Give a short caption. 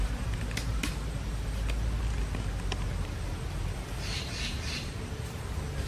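Small wood campfire crackling.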